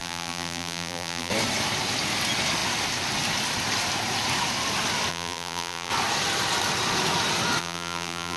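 Steady rain falling on a wet street, an even hiss of drops.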